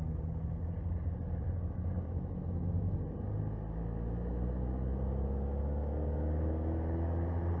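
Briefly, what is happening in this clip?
Motorcycle engine running under way on a twisty road, with a strong low rumble.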